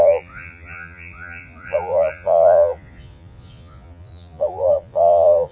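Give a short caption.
Dove cooing.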